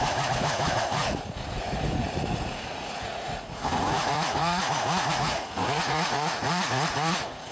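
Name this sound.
chainsaw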